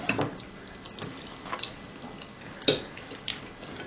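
Forks clinking lightly against dinner plates: a few sparse, short taps, with one sharper clink late on.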